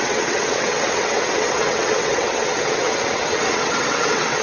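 Vacuum feeder sucking dry granules out of a bucket through a pointed suction wand and metal hose: a steady rushing hiss of air and grain.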